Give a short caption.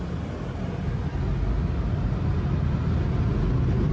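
Car wash tunnel dryer blowers rushing air over the car, heard from inside the cabin.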